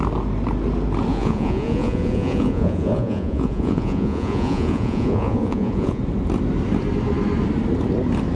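Motorcycles riding in a large group: the camera bike's sportbike engine running under way amid other bikes, with a steady low rush of wind and road noise. About one and a half seconds in, one engine's pitch rises as it revs up.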